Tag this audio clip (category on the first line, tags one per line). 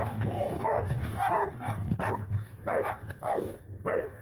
Soundscapes > Nature
Growling
Barking
Dogs